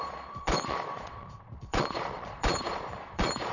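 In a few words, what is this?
pistol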